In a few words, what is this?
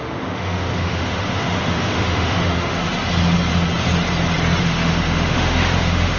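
truck engine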